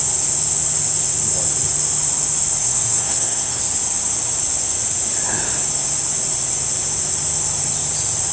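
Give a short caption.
Forest insects droning steadily in a high, even pitch.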